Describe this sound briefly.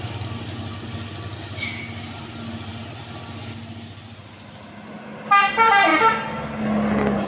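Truck diesel engine running steadily.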